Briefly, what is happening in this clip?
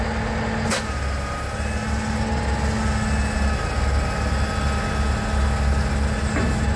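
XCMG XC938 wheel loader's 130 hp diesel engine running under load while its high-dump bucket is held raised and tipped over a trailer, with a hydraulic whine that rises and falls.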